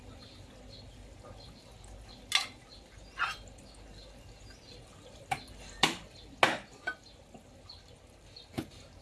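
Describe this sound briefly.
Knife and hammer cutting a large fish on a wooden chopping board: scattered single knocks.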